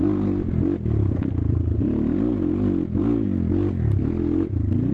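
Trail motorcycle engine being ridden hard, its revs rising and falling in quick repeated swings about twice a second as the throttle is worked, with scattered knocks and clatter from the bike over the rough ground.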